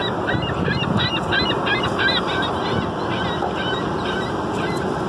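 A flock of gulls calling: a quick run of short, high cries over about three seconds, then a few scattered calls, over a steady low background noise. A single sharp knock about three and a half seconds in.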